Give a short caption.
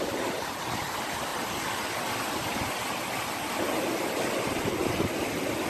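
The River Greta in flood after heavy rain, a steady rush of fast brown water over rapids, with wind on the microphone.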